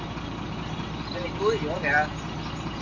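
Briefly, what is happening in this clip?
Crane truck's engine idling with a steady low hum.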